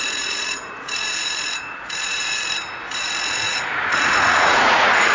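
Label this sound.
crossing bell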